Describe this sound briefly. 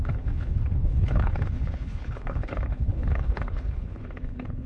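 Mountain bike riding fast down a dirt trail: a continuous low rumble of wind buffeting the action camera's microphone, with tyres rolling over the ground and the clicks and rattles of the bike over bumps.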